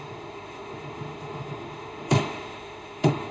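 Computer keyboard being typed on: faint key taps at first, then three sharp, louder key strikes in the second half, the first the loudest.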